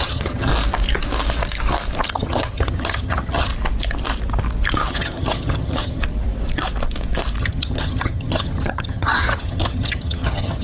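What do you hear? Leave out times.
Crunching and chewing of matcha-powdered ice, picked close by a clip-on microphone: a dense run of small crackles and crunches as she bites clumps and chews them, over a steady low hum.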